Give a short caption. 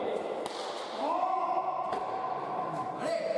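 Pelota ball cracking off the court walls and players' hands during a rally, each hit ringing in the large hall.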